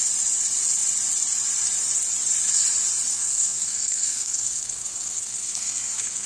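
Zucchini pancake batter sizzling in a hot, lightly oiled frying pan: a steady high hiss that slowly eases as the batter sets. A few faint clicks near the end.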